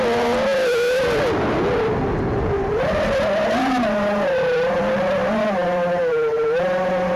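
Brushless motors and propellers of a 5-inch FPV quadcopter whining in flight, the pitch rising and falling as the throttle changes.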